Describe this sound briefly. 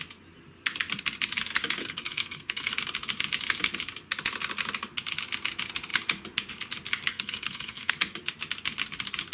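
Fast typing on a Havit HV-KB366L mechanical keyboard: a rapid, continuous clatter of key clicks, broken by a few brief pauses.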